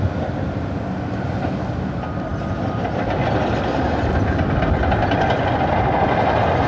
Port of Los Angeles, Terminal Island - Terminal Island Demolition Site
Sounds of a pier being demolished near the entrance to the Terminal Island Prison and Deportation Center. Charlie Manson was held here for a brief period of time before being sent to Folsom State Prison.